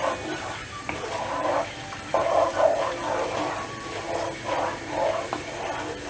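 Chopped cashews frying in hot ghee in a non-stick pan while a wooden spatula stirs them: a sizzle mixed with scraping strokes, swelling and fading with each stir.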